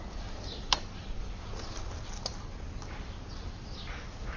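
Scattered small clicks and taps of buttons and knobs being handled on an amplifier board, with a few faint chirps and a steady low hum underneath.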